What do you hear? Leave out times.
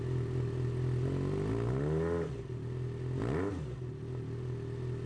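2011 Yamaha XJ6 Diversion F's 600 cc inline-four idling steadily just after a cold start, heard through an aftermarket end can.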